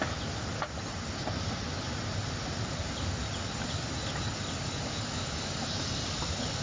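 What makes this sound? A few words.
frying food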